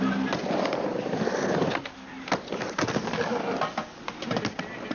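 Skateboard on a wooden mini ramp: wheels rolling and several sharp clacks of the board and trucks against the ramp and coping, with the skater slamming onto the ramp in a fall.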